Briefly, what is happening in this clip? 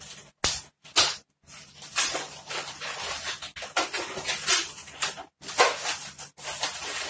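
Latex modelling balloons squeaking and rubbing against each other in irregular short bursts as they are twisted and shaped by hand.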